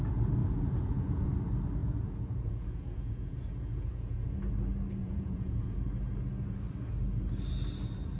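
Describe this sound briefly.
Interior running noise of an LNER Azuma (Class 800 bi-mode) train at speed, heard in the vestibule by the doors: a steady low rumble of wheels on rail.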